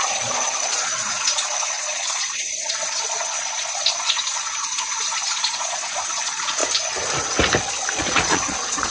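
Water trickling and dripping off a limestone rock ledge into shallow water below, a steady splashing patter. A few short sharp taps come about three quarters of the way through.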